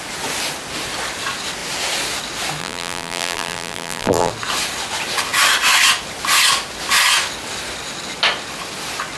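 A machinist vise on a plywood base is handled on a wooden workbench. It gives one heavy knock about four seconds in as it comes down on the benchtop, then about four short scraping rubs as the base is shifted against the bench, and a light click near the end.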